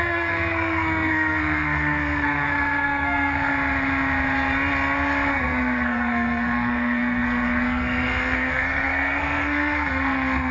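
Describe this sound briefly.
Yamaha R1's crossplane inline-four engine running under load, heard from onboard with wind rush.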